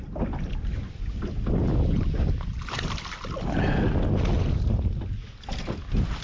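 Water splashing and wind buffeting the microphone as a small flathead is scooped out of the water in a landing net, with a few sharp knocks near the end.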